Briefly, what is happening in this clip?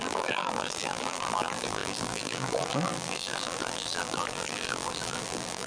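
Hushed whispering voices, over scattered crunches and clicks of footsteps on rubble.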